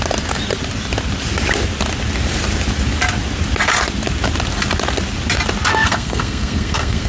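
Charcoal burning with open flames in a small folding steel stove, crackling with irregular sharp pops. A few metal clinks come around three and a half and five and a half seconds in as a steel grill grate is set on top.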